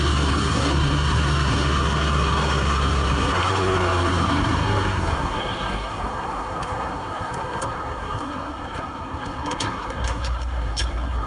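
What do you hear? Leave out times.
Motorcycle engine running steadily while it is ridden.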